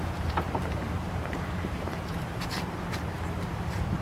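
Steady low rumble of wind on the microphone, with a few faint clicks.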